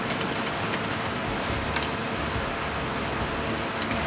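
Steady background noise with a few faint, irregular clicks of a socket ratchet tightening a 13 mm bolt on a transmission thermal bypass bracket.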